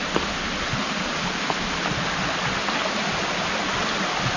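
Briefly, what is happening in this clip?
Steady hiss of rushing water, with a few faint clicks on top.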